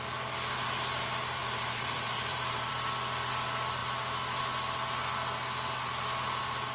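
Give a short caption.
General Motors (EMD) GT22CW diesel-electric locomotive's two-stroke diesel engine running steadily at full throttle in notch 8.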